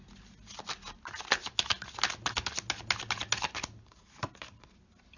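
A deck of tarot cards being shuffled by hand: a rapid run of crisp card-edge flicks that thins out and quietens about three and a half seconds in.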